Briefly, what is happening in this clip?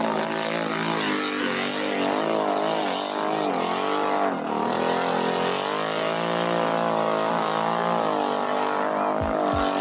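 Off-road vehicle engine revving high, its pitch rising and falling again and again.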